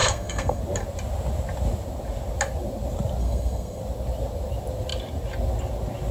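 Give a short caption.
A handful of faint, short metallic clicks and taps as bolts and nuts are fitted by hand to an engine's water manifold, over a low steady background hum.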